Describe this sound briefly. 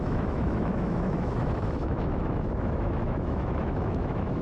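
Steady wind rumble on the microphone of a cyclist's camera, from air rushing past while riding a bicycle on a paved road.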